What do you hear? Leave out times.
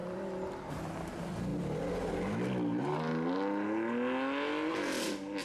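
Sports-car engines accelerating hard in a run of short cut-together clips.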